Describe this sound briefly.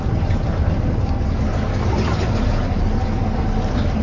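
Motorboat under way: a steady low engine rumble with wind and water noise.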